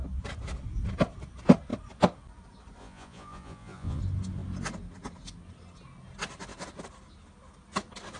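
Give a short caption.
Cardboard being handled, taped and cut by hand.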